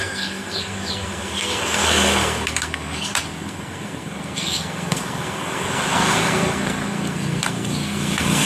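Citizen CT-500JS calculator's plastic case being handled and pressed shut, with a few sharp separate clicks over a faint low hum. A quick run of short high chirps near the start.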